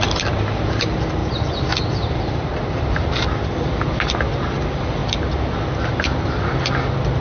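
Small pair of scissors snipping through moss at the edge of a bonsai pot: about nine sharp snips at irregular intervals.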